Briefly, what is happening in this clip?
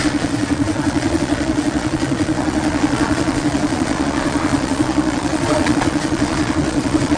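An engine idling steadily, with a fast, even pulse.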